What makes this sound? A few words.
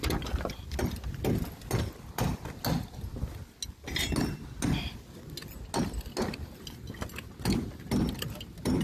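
circular saw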